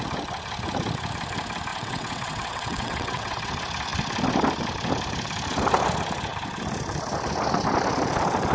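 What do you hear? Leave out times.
Ford 4600 tractor's three-cylinder diesel engine running steadily at low revs while it pulls a potato-planting plough, swelling louder a few times.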